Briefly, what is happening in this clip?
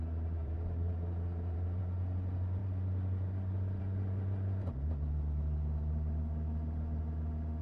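2021 Suzuki Hayabusa's inline-four engine running under load, its pitch climbing slowly.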